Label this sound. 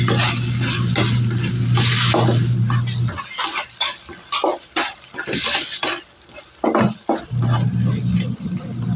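frying food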